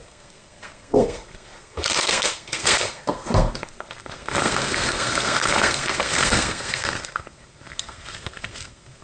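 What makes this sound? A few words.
earthenware bowl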